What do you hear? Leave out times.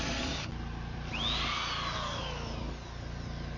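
Portable generator engine running steadily at constant speed.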